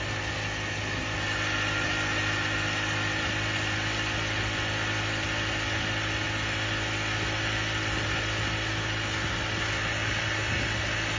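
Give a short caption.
Speedboat motor running steadily at an even pitch.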